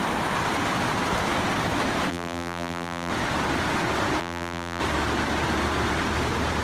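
Steady rushing of a flowing river, fading out quickly near the end.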